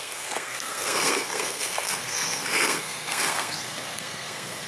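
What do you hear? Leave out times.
Dry leaves rustling and crackling in several short bursts.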